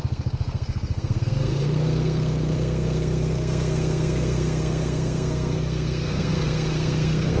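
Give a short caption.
Jasscol 200cc trike engine running at low revs.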